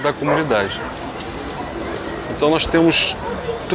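Pigeon cooing, with a call about half a second in and another near three seconds, over a moderate outdoor background.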